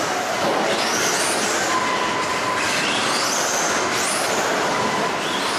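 RC off-road car running laps on a dirt track: its electric motor's whine rises sharply in pitch about five times as it speeds up, over a steady hiss of tyres on loose dirt. There is a single thump about half a second in.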